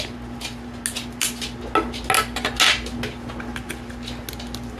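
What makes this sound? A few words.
plastic container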